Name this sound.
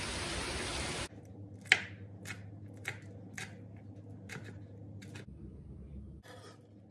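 rain; knife chopping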